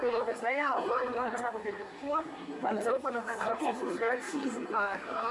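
Continuous speech with the chatter of a crowd around it.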